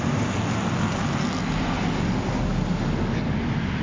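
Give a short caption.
A pack of BriSCA F1 stock cars with 427 small-block Chevrolet V8 engines racing round a short indoor track.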